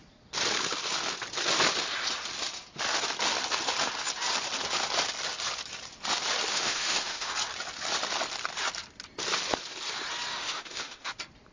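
Olive oil cooking spray hissing from an aerosol can in several long bursts, each a few seconds long, over vegetables in an aluminium foil pouch, with the foil crinkling as it is handled.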